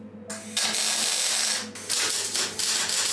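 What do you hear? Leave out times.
MIG welder arc welding a steel beam: a short burst of sizzling crackle.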